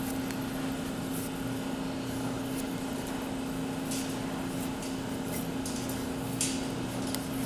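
Steady electrical hum with a faint background hiss, broken by a few faint clicks.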